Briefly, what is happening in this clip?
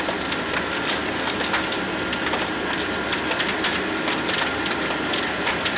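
A fully involved house fire burning, with dense, constant crackling and popping over a steady rushing noise and a faint steady tone underneath.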